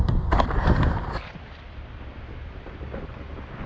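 Wind buffeting the microphone and tyre rumble with sharp rattles from a mountain bike rolling over a mulched dirt trail. About one and a half seconds in it drops suddenly to a quieter steady hiss.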